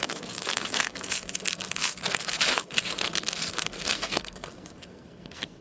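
Foil wrapper of a 2010 Panini Certified football card pack crinkling as it is torn open by hand: a dense run of crackles for about four and a half seconds, then dying down.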